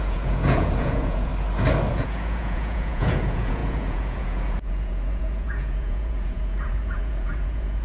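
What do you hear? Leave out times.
Truck and trailer engine rumbling steadily as the rig drives up a ferry's stern loading ramp.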